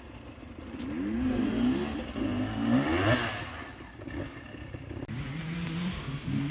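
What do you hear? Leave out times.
Enduro dirt bike engine revving in repeated short bursts, its pitch rising and falling as the rider works up a rocky climb.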